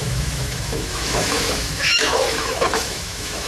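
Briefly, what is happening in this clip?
Chicken pieces in a thick masala sizzling in a metal pot over a raised gas flame while being stirred with a steel spoon, which clacks and scrapes against the pot several times. This is the bhuna stage, frying the meat in the masala so the spices cook in.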